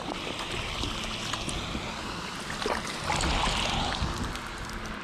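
Wind buffeting the microphone over small clicks of handling, with a splash of water about three seconds in as a hooked brown trout thrashes beside the landing net.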